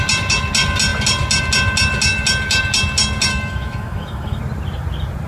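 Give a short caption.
Railroad grade crossing warning bells ringing in rapid, even strokes as the gates lower, warning of an approaching train.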